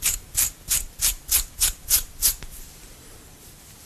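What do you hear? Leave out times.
Close-up scratching at flaky skin around the ear and nape, scaling from seborrheic dermatitis.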